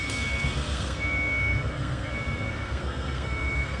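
Backup alarm on a piece of construction machinery, sounding four beeps of a single high tone about one a second, over a low, steady engine rumble.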